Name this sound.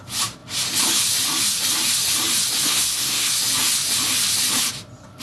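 sanding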